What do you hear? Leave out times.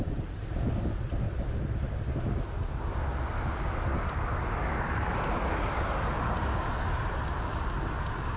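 Wind buffeting the microphone of a camera riding along on a road bike, as a steady low rumble.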